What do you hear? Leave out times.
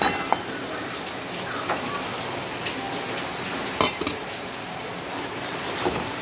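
Metal bowl and ladle clinking against a metal cooking pot, several short knocks and one brief ringing clink, as chopped vegetables are tipped into squid simmering in liquid. A steady hiss runs underneath.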